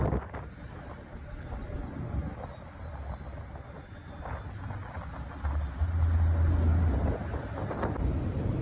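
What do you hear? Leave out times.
Chicken bus on the move, heard from inside by an open window.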